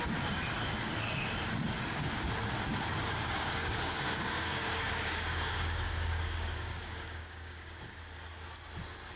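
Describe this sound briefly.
JR East KiHa 110-series diesel railcar pulling into the platform.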